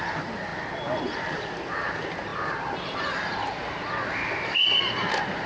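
Low murmur of voices, with one brief, loud, shrill sound about five seconds in.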